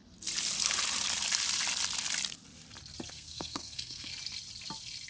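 A loud rushing hiss for about two seconds, then a quieter steady sizzle with a few sharp clicks: milkfish slices frying in oil in a wok, with a wooden spatula tapping the pan.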